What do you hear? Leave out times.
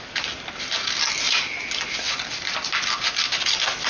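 Scissors cutting through a sheet of paper: a long run of quick crisp snips and paper rustling.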